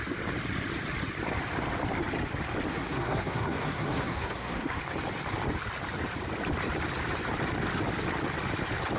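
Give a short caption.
Storm surf on the Sea of Azov, a steady rush of breaking waves and churning water against a wrecked concrete embankment.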